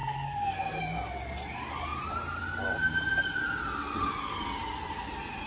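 Fire department battalion chief's SUV siren wailing, its pitch sliding slowly down and back up about every four seconds.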